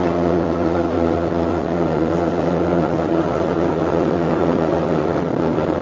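Car driving, heard from inside the cabin: a steady engine hum mixed with tyre and road noise.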